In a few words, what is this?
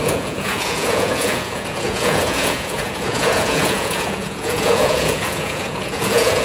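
weighing machine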